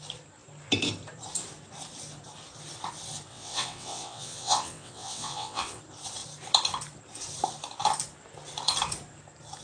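Hands mixing flour and water into puri dough in a bowl: irregular scraping and small clicks against the bowl, over a steady low hum. A small steel water pot is set down with a knock about a second in, the loudest sound.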